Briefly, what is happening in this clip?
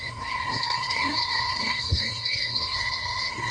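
A dense chorus of several frog species calling together. The loudest is a long, steady whirring trill, the call of the banded rubber frog, repeated over and over, with shorter rising calls from other frogs underneath.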